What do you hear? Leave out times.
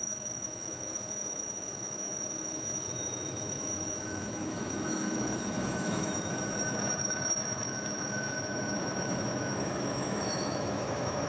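A long diesel-hauled freight train of NR- and G-class locomotives and container wagons rolling past on a curve.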